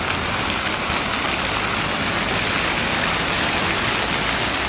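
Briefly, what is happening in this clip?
Plaza fountain jets splashing into their basin: a steady rushing hiss of falling water.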